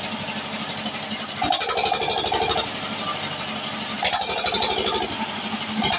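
Sawmill saw machine running with a steady, fast-pulsing engine drone as a log is fed along its table. A higher hum comes and goes over it in stretches of about a second, several times.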